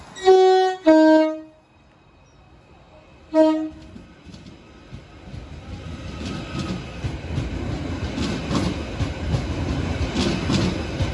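Merseyrail Class 777 electric train sounding its two-tone horn, a higher note then a lower one, followed by a short low toot a couple of seconds later. It then pulls away and passes close by, its running noise building into a steady rumble with clicks of wheels over rail joints.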